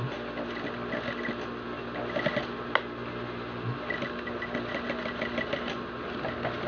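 Industrial sewing machine stitching an elastic band onto a sheet of bottle plastic. It runs in short spurts of rapid even stitching, with pauses, over a steady hum.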